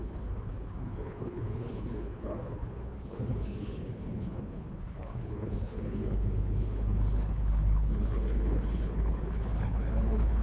Katedra, Bialystok, Poland - Sunday celebrations
województwo podlaskie, Polska, European Union, 14 April 2013